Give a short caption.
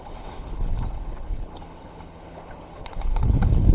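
Daiwa Fuego spinning reel being cranked against a heavy, hooked striped bass, its gears and handle working close to the microphone.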